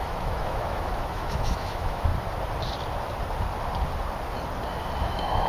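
Uneven low wind rumble on the microphone, with a few faint short rustles.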